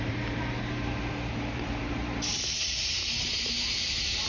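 Semboku Rapid Railway 9300-series electric train standing with a steady low hum from its equipment. About halfway through, a loud hiss of air starts suddenly and slowly fades: the train's air brakes releasing as it departs.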